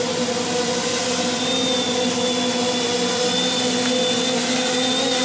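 Custom-frame quadcopter's four electric motors and propellers buzzing steadily as it hovers low over the grass, with a thin high whine joining about one and a half seconds in. The buzz grows slightly louder toward the end.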